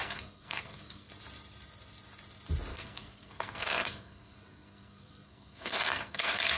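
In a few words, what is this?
lego bricks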